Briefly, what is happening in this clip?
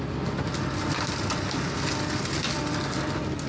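Doosan excavator's diesel engine and hydraulics running steadily, heard from the cab, with several bouts of crackling and snapping as the bucket works through brush and branches in the ditch.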